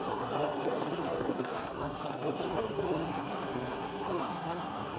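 Steady rolling rumble of a model streetcar and trains running on the tubular metal rails of a toy train layout.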